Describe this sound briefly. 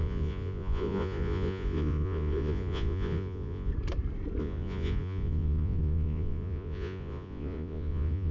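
Wind rumbling on the microphone over small waves lapping against shoreline rocks, steady throughout with faint scattered ticks.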